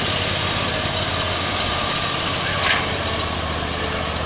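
An engine running steadily, with one sharp click about two and a half seconds in.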